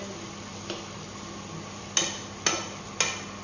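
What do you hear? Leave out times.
Wooden spoon stirring thick masoor dal in a frying pan over a steady sizzle.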